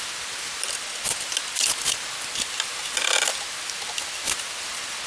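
Plastic mounting clips being pressed onto the corners of a plastic Metra dash bezel: a scattered string of sharp plastic clicks and snaps with light handling rattle, a quick cluster about three seconds in and the loudest snap about four and a half seconds in.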